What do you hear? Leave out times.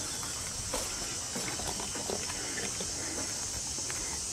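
Footsteps on a woodland trail, irregular crunches and scuffs, over a steady high-pitched chorus of insects.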